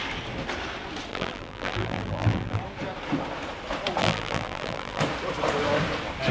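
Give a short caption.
Busy fish-port working noise: workers' voices in the background mixed with plastic fish crates knocking and being set down.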